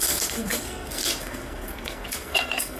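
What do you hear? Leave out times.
Close-up mouth sounds of sucking the meat out of a cooked hermit crab leg and chewing it: a string of short, wet smacking and slurping clicks.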